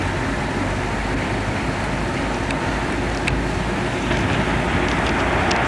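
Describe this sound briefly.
Class 50 diesel locomotive's English Electric 16-cylinder engine running as it draws a passenger train into the platform, growing louder as it approaches.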